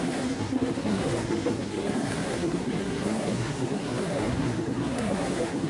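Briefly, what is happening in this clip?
Double-stack intermodal freight cars rolling past close by: a steady, loud rumble with the repeated clickety-clack of wheels passing over rail joints.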